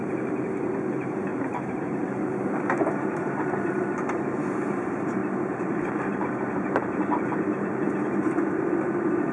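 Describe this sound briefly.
Airbus A330 cabin noise while taxiing: a steady engine hum with a rush of air, and a few light clicks and rattles.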